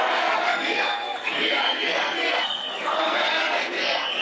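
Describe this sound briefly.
Large crowd of protesters shouting together, loud and pulsing in a rhythmic chant, with a thin high steady tone sounding on and off above the voices.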